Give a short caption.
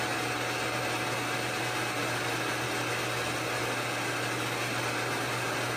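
Ecovacs Deebot X1 OMNI base station's auto-empty suction motor running steadily with a constant whine, drawing the dust out of the docked robot's bin: the self-empty cycle.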